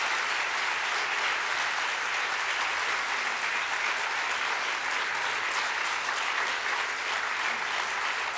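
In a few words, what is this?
audience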